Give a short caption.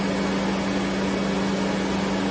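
Steady low electrical and mechanical hum from a powered-on Biglia B 750 CNC lathe standing idle with its spindle not turning.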